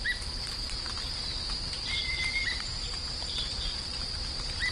Bird sounds, In the woods Sound of water droplets